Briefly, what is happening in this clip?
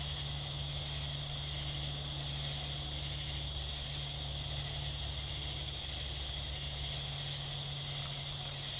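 Night chorus of crickets: a steady high-pitched trill with faint rhythmic chirps pulsing over it.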